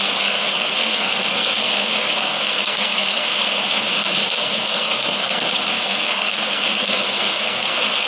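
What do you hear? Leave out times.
Mould King 11012 motorised toy roller coaster running, its electric motor drive making a steady, even mechanical whir.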